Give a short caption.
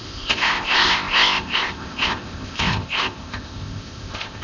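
A ratchet working a suspension fastener in a car's wheel well.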